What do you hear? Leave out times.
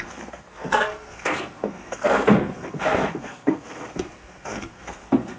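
Indistinct voices with scattered knocks and clatter.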